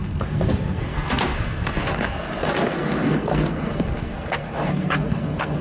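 Mountain bikes rolling on concrete skate-park ramps: a steady low tyre rumble with scattered sharp clicks and knocks from the bikes.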